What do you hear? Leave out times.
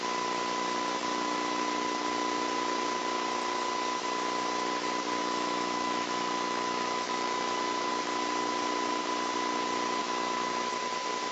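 Steady hiss with a constant high tone and a low hum underneath, unchanging throughout: the background noise of an old videotape's soundtrack.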